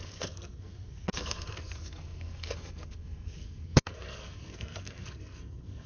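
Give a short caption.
Paper and cardboard fast-food packaging crinkling and rustling as it is handled.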